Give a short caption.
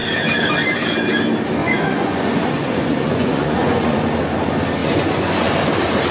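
Freight train of hopper wagons rolling past, its steel wheels clattering steadily on the rails.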